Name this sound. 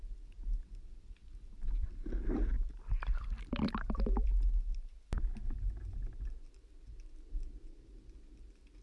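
speargun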